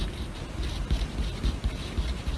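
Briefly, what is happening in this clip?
Pen writing on a paper worksheet, a faint, irregular scratching as a word is handwritten.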